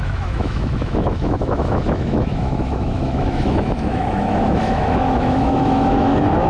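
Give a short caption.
Small boat's outboard motor running at speed, with wind buffeting the microphone.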